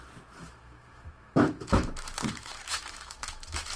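Foil wrapper of a sealed trading-card pack crinkling as it is handled and torn open. The first second and a half is quiet, then comes a sudden loud crackle, followed by a run of short crinkles.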